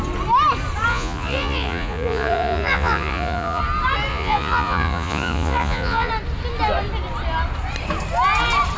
koeln, mediapark, playground - children on slide
playground in Mediapark, children having fun on the big slide (binaural, use headphones!)
Köln, Deutschland, 10 October 2010, ~17:00